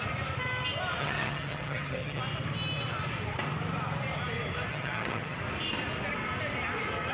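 Indistinct voices of bystanders over steady street and traffic noise.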